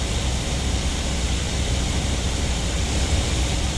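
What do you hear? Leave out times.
Cabin noise of a light propeller airplane in flight: the engine and propeller make a steady, loud, deep drone with air hiss over it, unchanging throughout.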